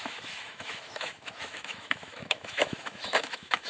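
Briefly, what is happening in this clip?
Cardboard product box being opened and handled: a string of scattered clicks, scrapes and rustles as the flaps are pulled open and the inner tray slid out.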